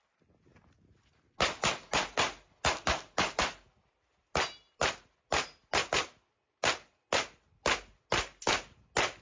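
Rapid semi-automatic gunfire on a practical shooting stage: about twenty sharp shots, mostly in quick pairs a fraction of a second apart, in strings broken by short pauses.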